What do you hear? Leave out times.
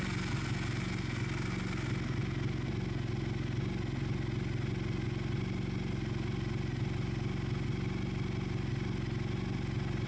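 Honda VF1000 V4 motorcycle engine starting and idling steadily.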